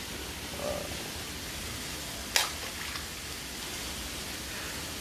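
A single sharp crack about two and a half seconds in, over a steady outdoor hiss: a chicken egg tossed from a balcony hitting below and breaking.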